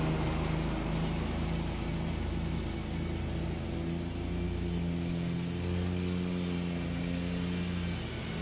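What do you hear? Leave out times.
Stand-on zero-turn lawn mower's engine running steadily while it mows. It fades a little as the mower drives off.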